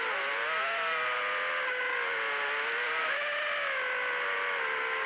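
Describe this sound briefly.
Brushless motors and propellers of an Eachine Wizard X220 FPV quadcopter whining in flight, several close pitches sliding up and down together with the throttle.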